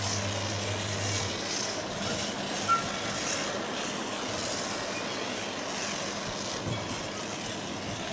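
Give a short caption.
Diesel shunting locomotive running slowly through the yard with a diesel locomotive and a coach in tow, its engine note steady.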